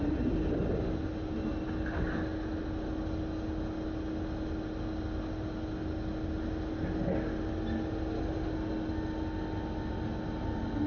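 Singapore MRT train carriage standing at a station with a steady hum, its doors shutting with a knock about halfway through. Near the end the traction motors start to whine, rising in pitch and getting louder as the train pulls away, with several steady tones joining in.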